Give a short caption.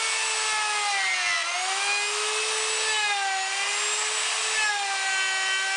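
Handheld router with a top-bearing pattern bit running continuously as it follows a plywood template to cut a square recess in maple. Its high whine sags in pitch each time the bit bites into the wood and climbs back as the load eases, over and over.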